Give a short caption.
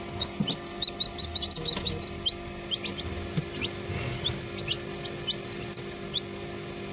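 Newly hatched Ayam Cemani chicks peeping in an incubator.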